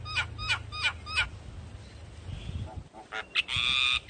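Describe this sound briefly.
Javan myna (jalak kebo) singing in full voice: fast rattling runs of repeated notes mixed with harsh squawks and whistled notes, broken by short pauses.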